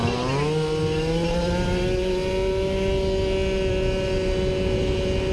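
48cc racing scooter's small engine revving up sharply about half a second in, then holding a high, steady pitch under hard throttle, with wind rushing over the onboard microphone.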